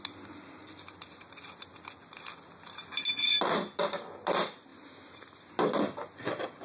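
Small metal parts being handled and set down on a tabletop: the Allen wrench and the rail adapter pieces clinking and knocking. Quiet at first, then light clinks about halfway through, two louder knocks, and a few more knocks toward the end.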